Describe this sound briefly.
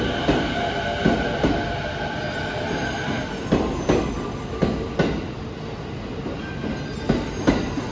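JR E217-series electric train rolling slowly past, its wheels clacking over the rail joints, mostly in close pairs as each bogie crosses, over a steady rumble.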